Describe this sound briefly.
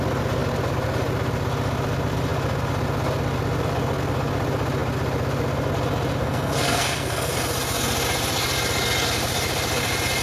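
Homemade engine-driven circular saw bench running steadily while its blade rips a log lengthwise.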